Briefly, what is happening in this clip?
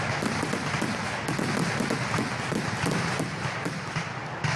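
Fireworks finale.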